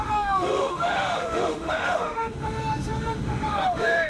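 A crowd of protesters shouting together, many loud voices overlapping, over a steady low rumble.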